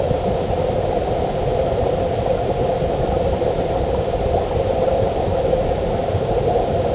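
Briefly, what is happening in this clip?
Steady, muffled underwater noise of the river, picked up by a GoPro in its waterproof housing lying on the riverbed.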